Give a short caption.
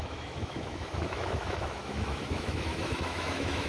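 Sandstorm wind blowing hard and buffeting the phone's microphone, a steady gusty noise with a heavy low rumble.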